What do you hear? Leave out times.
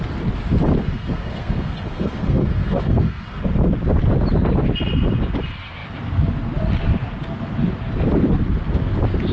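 Wind gusting on the microphone in uneven low rumbles.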